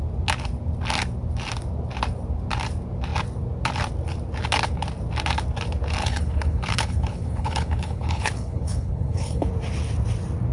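Pepper grinder being twisted to grind black pepper: a steady series of crunching clicks, about two or three a second, stopping about eight and a half seconds in.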